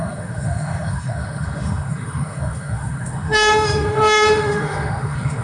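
Horn of a CC201 diesel-electric locomotive sounding two blasts about half a second apart: a short one, then a slightly longer, louder one.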